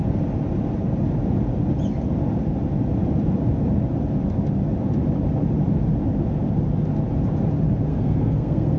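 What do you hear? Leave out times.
Truck engine and tyre noise heard from inside the cab while driving on the highway, a steady low drone.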